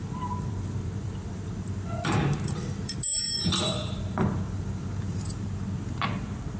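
Steel parts of a high-pressure homogenizer knocking and clinking as its head is taken apart by hand. One loud ringing metal clank comes about three seconds in, followed by a few lighter clicks.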